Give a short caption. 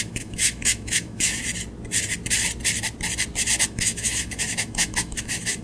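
Pencil writing on paper: a continuous run of short, quick scratchy strokes of graphite on paper, broken by brief pauses.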